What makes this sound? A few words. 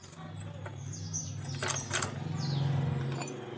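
hand tools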